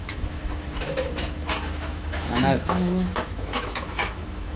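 Metal spatula stirring snails in their shells in a steel wok, giving about eight sharp, irregular clanks and scrapes against the pan, with the food sizzling quietly underneath.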